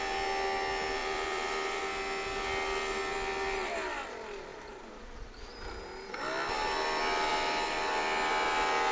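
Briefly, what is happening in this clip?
Small electric motor and fan of a handheld cordless blower running with a steady hum.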